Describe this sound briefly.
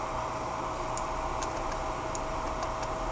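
Steady hiss with a constant mid-pitched whine running underneath.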